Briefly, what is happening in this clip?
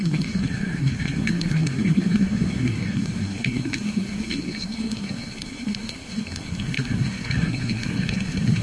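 Underwater ambience recorded on a dive.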